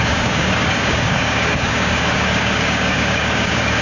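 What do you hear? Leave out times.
Pickup truck engine idling steadily with the hood open.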